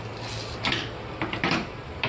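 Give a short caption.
Irregular clicks, rattles and a few sharper knocks from hands working the AC condenser and radiator stack of a car loose, over a steady low hum.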